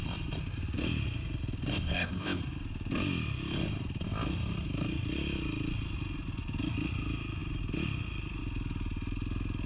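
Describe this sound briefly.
Honda CRF dirt bike engine running on an off-road trail ride, its revs rising and falling, with scattered knocks and clatter.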